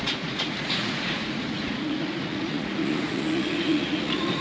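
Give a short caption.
Wind and light rain on a moored sailboat.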